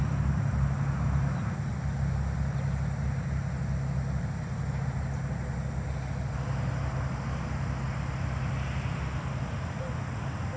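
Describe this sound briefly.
Rural outdoor ambience.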